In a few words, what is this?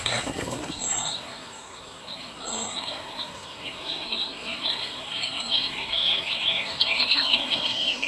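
bicycle, birds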